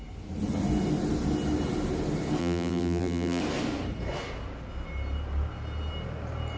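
Unitec UT1326 ATC CNC router running: a loud hissing whir with a hum underneath for about three seconds, then it drops to a quieter steady low hum about three and a half seconds in.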